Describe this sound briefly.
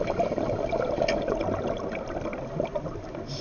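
Scuba diver breathing through a regulator underwater.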